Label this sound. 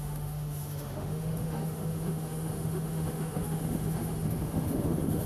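excavator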